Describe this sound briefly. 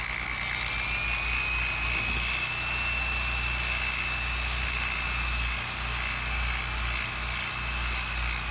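Porter-Cable dual-action polisher with a foam pad running steadily as it spreads wax over a car's hood. Its motor whine dips and rises slightly in pitch over a steady low hum.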